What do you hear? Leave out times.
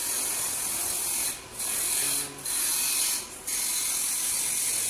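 Hand-held abrasive pad rasping in repeated strokes as a steel wheel rim is cleaned.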